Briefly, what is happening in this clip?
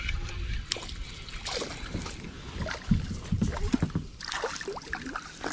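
Knocks, clicks and small water sloshes around a fishing kayak.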